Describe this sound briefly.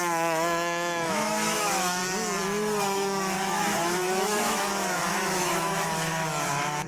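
Two-stroke underbone race motorcycles revving hard as they pass through a corner, several engine notes rising and falling together with the throttle. A low steady engine hum lies under them.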